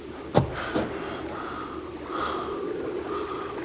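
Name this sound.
breathing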